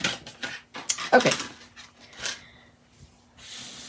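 A series of short clicks and taps from small craft items being handled: a thin metal cutting die is put back into its plastic storage container. Near the end comes a soft rustle of cardstock pieces slid together on the table.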